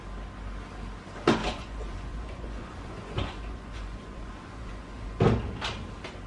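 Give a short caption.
Irregular knocks and bumps of housework on a timber floor: a flat mop head tapping against furniture and a storage ottoman being lifted and set down. There are about a dozen sharp knocks in all, some in quick pairs, over a faint steady low hum.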